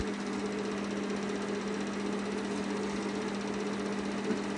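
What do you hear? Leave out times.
Film projector running.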